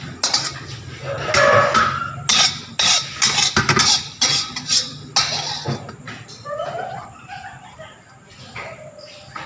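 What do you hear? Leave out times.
Metal spatula scraping and knocking against a wok as sauce is stirred and scooped out.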